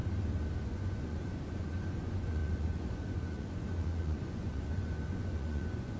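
Steady machine-like drone: a low hum under an even hiss, with a thin high whine held steady throughout.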